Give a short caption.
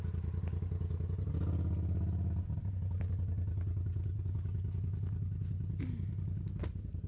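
Polaris RZR Turbo four-seater's engine idling steadily, swelling briefly in a few short revs.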